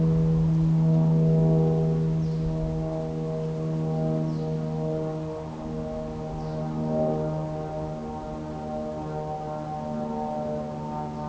Soundscapes > Urban
2025 09 09 13h45 Quemigny D35 T junction - Zoom H2n MS150 facing SW
Subject : Ambience recording in Quemigny 21220 from the bench under the big tree on the T junction with a Zoom H2n in MS150° mode facing SW (away from the church.) Date YMD : 2025 September 09 at 13h45 Location : Quemigny 21220 Bourgogne-Franche-Comte Côte-d'Or France GPS = 47,229516 4,864703 Hardware : Zoom H2n on a magic arm, with folded socks on used as a windcover. Weather : Mostly cloudy with pockets of light, a bit of wind. Processing : Trimmed and normalised in Audacity. Notes : The bells ring on the hour, and half hour.
MS, Zoom, September, MS150, road, Quemigny, cars, village, FR-AV2, Quemigny-Poisot, rural, 2025, H2n, Bourgogne, church, 21220, Tascam, bells, France